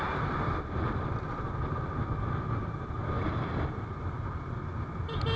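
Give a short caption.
Steady wind and road noise from a moving Yamaha Ray scooter, as picked up by a helmet-mounted camera.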